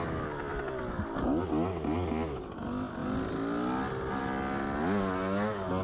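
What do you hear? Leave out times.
Enduro dirt bike engine heard from on board, revving up and falling back again and again as the bike accelerates, shifts and slows.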